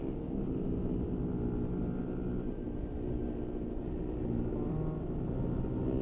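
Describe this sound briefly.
Benelli TNT 135's small single-cylinder four-stroke engine running under way, its pitch dipping and climbing again as the throttle and road speed change.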